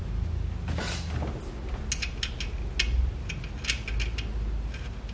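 Small metallic clicks and ticks as a nut and washer are handled and started by hand on a brake master cylinder mounting stud, over a low steady hum.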